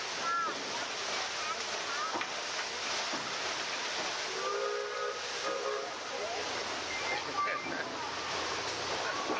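Steady rushing hiss of steam and churning water aboard a steam sternwheel riverboat, with a short chord-like tone about four and a half seconds in and faint voices.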